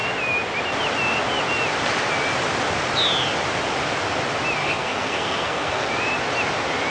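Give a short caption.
Steady rush of ocean surf and wind, with a small bird singing over it in two runs of quick, high chirping phrases.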